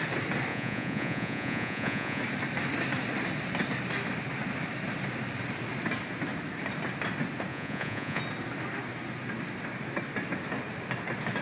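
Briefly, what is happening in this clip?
Diesel-hauled freight train rolling past at a grade crossing.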